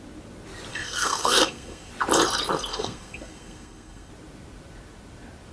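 A man slurping tea from a china cup: two noisy sips, about a second apart.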